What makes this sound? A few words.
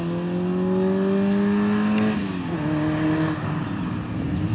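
car engine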